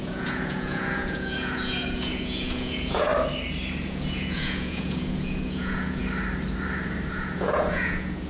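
Domestic hens calling: two short, harsh squawks, one about two and a half seconds in and one near the end, with softer, higher calls between them over a steady low hum.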